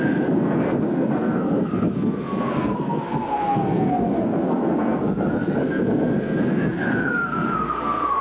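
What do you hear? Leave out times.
Siren wailing in slow cycles: the pitch rises quickly, holds.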